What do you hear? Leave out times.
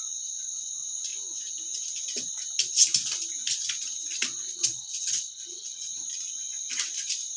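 Steady high-pitched chirring of crickets, with scattered sharp clicks and taps over it.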